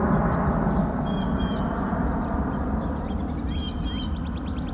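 Four-engine jet airliner climbing away after takeoff: a steady low jet-engine rumble that slowly fades. Birds call twice over it, and a fast, even chirring trill starts near the end.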